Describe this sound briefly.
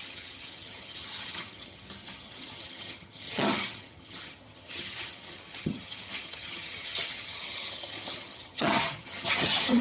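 Dull knocks and scuffs of a cat bumping about in a cardboard box.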